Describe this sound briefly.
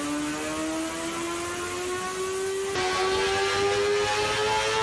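Superbike inline-four engines run at full throttle on a motorcycle dyno, each engine note climbing steadily in pitch as it pulls up through a gear during a power run.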